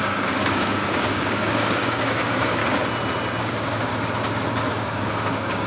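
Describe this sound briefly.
Crawler bulldozer's diesel engine running steadily while its steel tracks clank as it drives.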